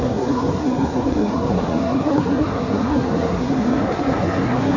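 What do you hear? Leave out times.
A boat motor running steadily.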